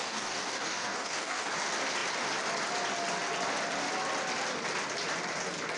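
A large audience applauding, steady dense clapping that fades out near the end.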